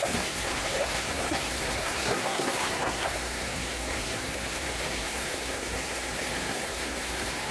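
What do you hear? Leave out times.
Shallow stream water running steadily over rocks.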